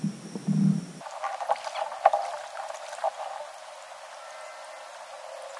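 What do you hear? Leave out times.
Kayak paddling and water splashing.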